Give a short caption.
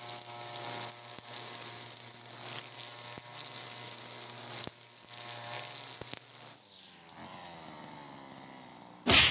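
Europa Hilt EH4300 (TB43) two-stroke brush cutter with a 2.4 mm nylon trimmer head running at cutting speed through overgrown grass.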